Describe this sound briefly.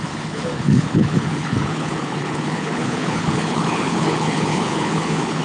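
A few soft low thumps.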